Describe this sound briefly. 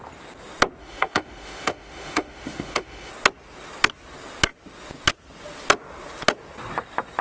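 Rough-sawn wooden floor planks struck over and over with a steel hand tool.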